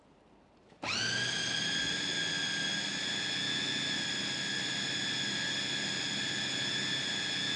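Electric food processor switched on about half a second in, its motor quickly winding up to a steady high whine as the blade grinds tofu, carrot and spring onion into a paste.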